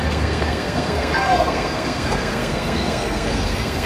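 Street ambience: faint voices of passers-by over a steady low rumble.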